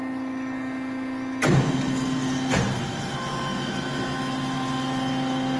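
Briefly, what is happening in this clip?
A 1989 Amada HA-500 horizontal bandsaw running with a steady mechanical hum.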